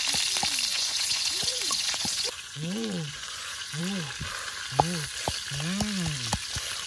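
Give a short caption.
Small birds sizzling as they fry in an oiled wok, turned with a wooden stick, with scattered knocks.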